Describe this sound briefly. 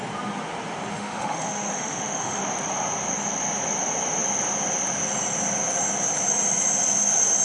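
E7 series Shinkansen train running past: a steady rush of wheel and air noise over a low hum.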